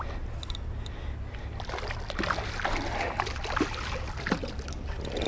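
A hooked bonnethead shark thrashing and splashing at the water's surface as it is reeled in, the splashing picking up about one and a half seconds in. A steady low wind rumble on the microphone runs underneath.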